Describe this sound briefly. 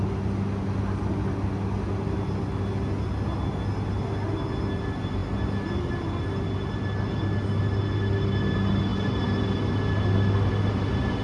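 Shinkansen bullet train moving along the platform: a steady low hum and several high whines over running noise.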